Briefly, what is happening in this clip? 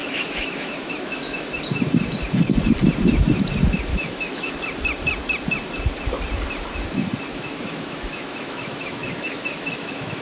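Steady outdoor ambience of a flowing river, with a continuous high, rapid trill and scattered short bird chirps.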